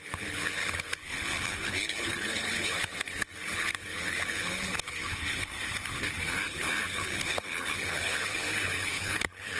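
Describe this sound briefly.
KTM 250SX two-stroke motocross engine heard from an onboard camera, revving up and down hard through the race, with several brief dips in level.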